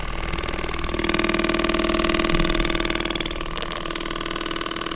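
Lifepro Sonic percussion massage gun running against a forearm muscle: a steady motor hum with rapid pulsing from its striking head, getting louder and fuller about a second in.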